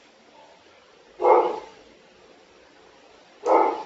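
A dog barking twice: two short barks, the first about one and a half seconds in, the second near the end.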